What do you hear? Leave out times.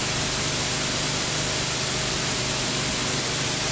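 Steady hiss with a low, even hum and no other sound: the background noise of a transfer of silent home-movie film.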